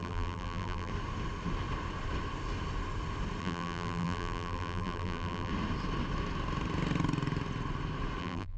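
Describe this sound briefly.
Motorcycle engine running steadily under way, with wind and road noise.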